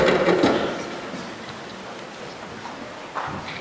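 A brief clatter of knocks and handling noise in the first second, then quieter room noise with one more single knock a little after three seconds in.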